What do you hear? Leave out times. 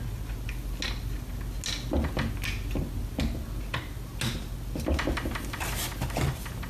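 Irregular clicks and light knocks of small plastic and metal parts of a Makita 6043D cordless drill being handled and fitted together during reassembly, a few of them sharper and louder.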